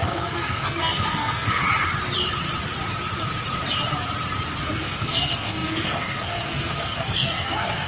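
Outdoor insect chorus: a steady high-pitched trill that runs on unbroken, with short falling chirps every second or two.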